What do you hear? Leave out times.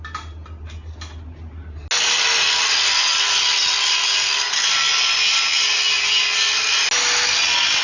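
Angle grinder grinding a square hollow steel tube frame.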